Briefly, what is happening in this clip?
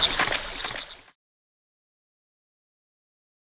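Outdoor ambience of crickets chirping steadily.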